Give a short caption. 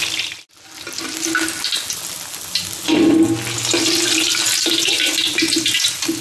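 Flour-coated black pomfret sizzling as it fries in hot oil in a wok.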